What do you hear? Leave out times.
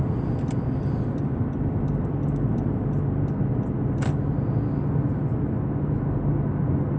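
Car cabin noise while cruising on an expressway.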